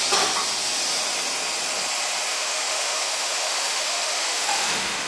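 Industrial parts washer for degreasing machined parts: a loud, steady rushing hiss that starts abruptly as the lid comes down and holds even.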